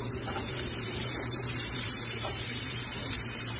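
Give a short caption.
Onions frying in a pan with a steady sizzle under a constant low hum, with a few faint taps as cauliflower florets are dropped in.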